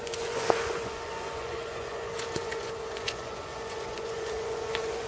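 Steady hum of an RC Bixler plane's electric motor and propeller in flight, holding one pitch throughout. A few sharp clicks sound over it, the loudest about a second in.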